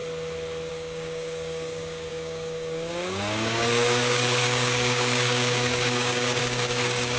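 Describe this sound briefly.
Avid light aircraft's engine and propeller ticking over at idle.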